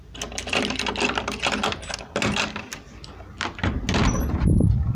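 Close rustling and crackling clicks, like handling noise on a phone's microphone, then a few sharp knocks and a dull thump near the end.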